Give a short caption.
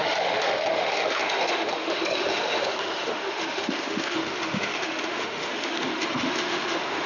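Hornby OO gauge Class 51XX Large Prairie model locomotive running on track with a train of hopper wagons: a steady motor whirr over many irregular clicks from the wheels rolling over the rails.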